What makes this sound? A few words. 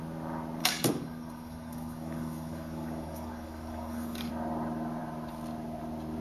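bow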